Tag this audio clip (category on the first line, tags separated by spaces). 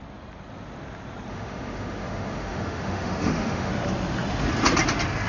Soundscapes > Urban
bus transport vehicle